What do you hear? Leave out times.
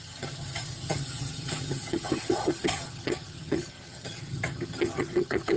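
Bamboo-cooked fish and its juices being shaken and scooped out of a bamboo tube into a steel bowl.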